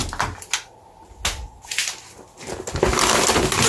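A shopping bag and packaging being handled: a few light knocks and clicks, then, from a little past halfway, a stretch of continuous rustling and crinkling as the bag is rummaged through.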